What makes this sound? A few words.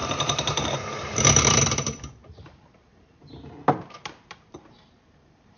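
hand mixer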